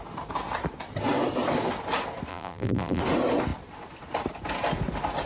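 Soft rustling and scattered light clicks and taps from hands handling and shaping fabric on a figure.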